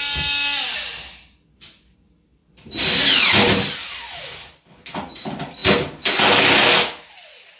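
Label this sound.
drill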